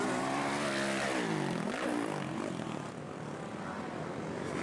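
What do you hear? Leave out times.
Motocross bikes' engines revving hard as they pass on the track.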